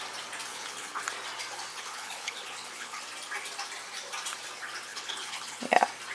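Aquarium water running steadily in a turtle tank, a continuous trickling hiss with a few faint drips.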